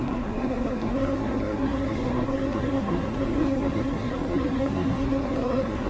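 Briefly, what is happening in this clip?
Yamaha MT-09 inline three-cylinder engine with a full exhaust, accelerating at full throttle on a top-speed run, with wind rushing over the microphone.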